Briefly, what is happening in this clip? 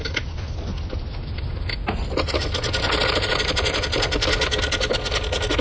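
Ratchet wrench clicking in fast runs.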